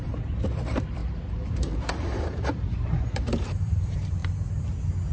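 Scattered light clicks and taps of a hand tool working at the Torx screws of a Mercedes SL500's ignition distributor cap, over a steady low rumble that grows louder about two thirds of the way through.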